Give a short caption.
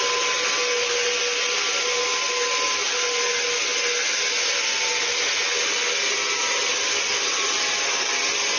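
MJ1600E horizontal band sawmill cutting lengthwise through a log: the steady hiss of the band blade in the wood over a steady machine hum.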